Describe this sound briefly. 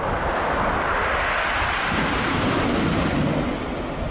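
Sea waves breaking on a pebble beach.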